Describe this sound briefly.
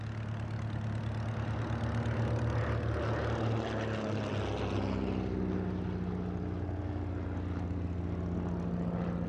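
Percival Gull Six's 200 hp de Havilland Gipsy Six engine and propeller in a low flypast.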